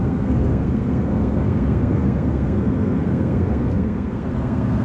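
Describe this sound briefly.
Cabin noise of a Mitsubishi CRJ-1000 regional jet: a steady rush from its rear-mounted turbofan engines and the airflow.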